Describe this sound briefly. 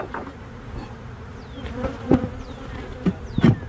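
Honeybees buzzing around an open hive, a steady drone with single bees passing close by now and then.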